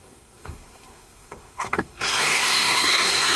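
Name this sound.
cordless drill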